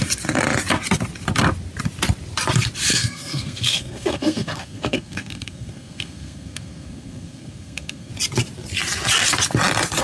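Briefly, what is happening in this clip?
Paper rustling and crinkling from a CD booklet being handled and its glossy pages turned by hand, with a few sharp clicks.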